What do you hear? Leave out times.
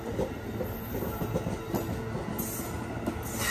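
Amtrak passenger train's stainless-steel coaches rolling past on the rails: a steady rumble of wheels with some clickety-clack and high wheel squeal at times.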